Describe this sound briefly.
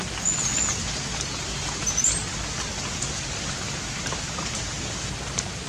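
Steady rain falling, an even hiss with scattered sharp drip ticks and a few faint short high chirps.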